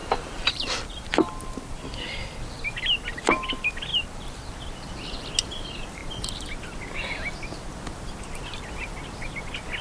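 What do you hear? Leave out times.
Sharp metallic clinks of a cast-iron three-legged pot being handled, two of them ringing briefly, with small birds chirping throughout.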